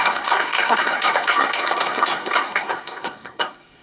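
A small audience applauding: many quick, uneven hand claps that thin out and stop shortly before the end.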